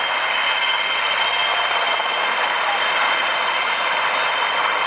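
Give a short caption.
Two Puma military helicopters flying past low, their turbine engines giving a steady high whine over a dense rush of rotor and engine noise.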